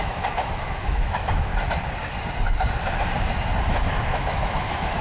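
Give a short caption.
ET127 series electric multiple unit running past on the line, its wheel and running noise building as it comes across, with a few sharp clicks of wheels over the rails. Heavy wind buffets the microphone underneath.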